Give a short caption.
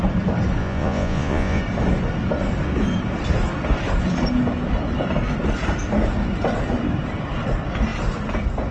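Pakistan Railways passenger coaches rolling past, a steady rumble of wheels on rails with irregular clicks as the wheels run over the rail joints.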